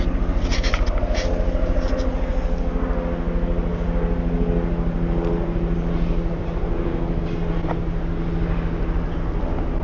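A steady engine drone over a low rumble, with one held pitch, stopping abruptly at the end.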